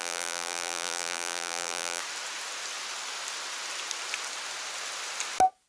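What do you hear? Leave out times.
Steady hiss of falling water with faint scattered ticks of drops.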